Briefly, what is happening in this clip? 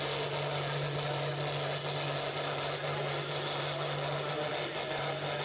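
Deutz 8006 tractor's air-cooled six-cylinder diesel running flat out under full load as it drags a weight-transfer sled, holding a steady pitch the whole pull.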